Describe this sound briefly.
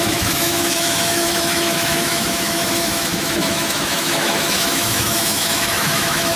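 Automatic bowl counting and packaging machine running: a steady whir and hiss of its motors and rollers.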